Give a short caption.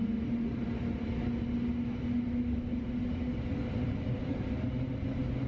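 EN71 electric multiple unit heard from inside the passenger car: a steady rumble of wheels on rails under a whine from the traction drive. The whine rises slowly in pitch throughout as the train gathers speed.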